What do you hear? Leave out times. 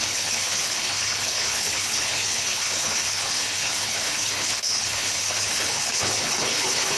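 Onions and spice paste sizzling steadily in a wok.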